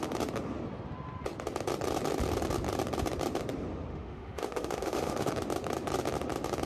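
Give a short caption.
Fireworks display.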